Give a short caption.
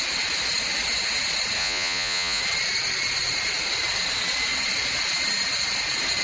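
Electric motors and rotors of a Lama V3 coaxial RC helicopter whining.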